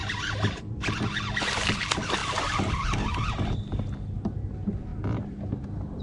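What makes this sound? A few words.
hum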